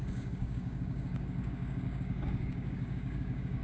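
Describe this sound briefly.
A steady low mechanical drone with several even pitched layers, unchanging throughout, like an engine or machine running close by.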